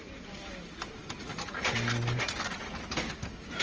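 Coins clinking and being pushed into the coin slot of a gashapon capsule-toy machine: a string of short, sharp metallic clicks.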